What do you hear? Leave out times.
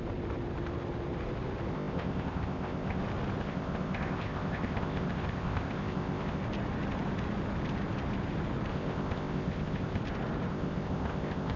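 Jet ski engine and jet pump running at steady cruising speed, a constant drone under a loud rush of wind and water.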